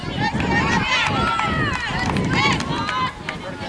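Several high-pitched voices shouting and calling at once across a girls' soccer field, overlapping throughout, over a steady low rumble.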